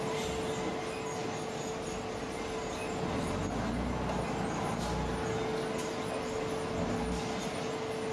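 Wheel loader's diesel engine running as it tips a bucket of clay onto a pile and drives off, swelling louder in the low end about halfway through and again near the end, over a steady high hum.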